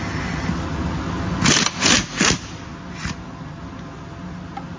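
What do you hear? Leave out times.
Short clattering bursts of a tool at work in a car's engine bay.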